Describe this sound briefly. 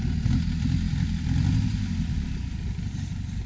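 Turbocharged diesel engine of a Thai long-tail racing boat running steadily with a rapid low chugging.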